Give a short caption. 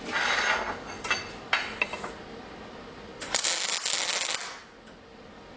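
Steel parts and a bar clamp clanking and scraping on a steel welding table as square steel tubing is set up and clamped.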